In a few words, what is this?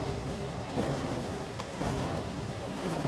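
packing machine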